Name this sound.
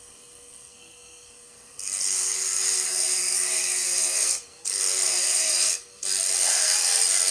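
mini drill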